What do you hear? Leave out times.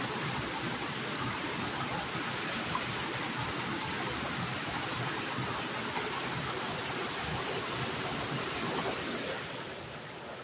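Steady rush of water pouring out of a road culvert into a beaver pond, the flow freed by clearing a beaver blockage.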